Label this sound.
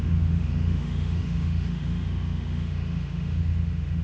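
motor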